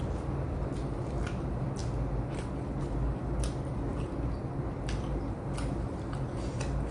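A person chewing a mouthful of food close to the microphone: soft wet crunching clicks, irregular, roughly twice a second, over a low steady hum.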